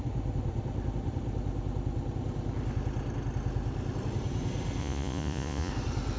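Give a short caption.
Honda CB500X's parallel-twin engine running at low revs.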